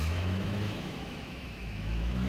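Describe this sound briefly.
Turbocharged Toyota 1HZ straight-six diesel running on a chassis dyno, heard from inside the cab on a very lean tune. It revs up in three quick rises, holds a steady note.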